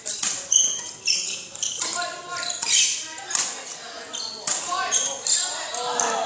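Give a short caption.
Badminton shadow footwork on a hard indoor court floor: quick footsteps, lunge stamps and shoe squeaks in an irregular, rapid series, echoing in a large hall.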